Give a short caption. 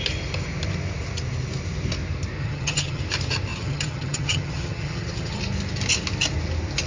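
Small metal tool scraping and clicking through dry potting soil strewn with eggshell pieces, an irregular run of short scratches and ticks while the fertilizer is worked into the soil.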